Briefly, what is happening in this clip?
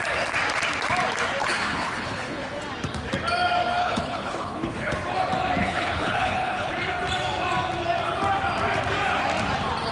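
Youth basketball game in a gym: a ball bouncing on the court and players moving, with spectators' voices.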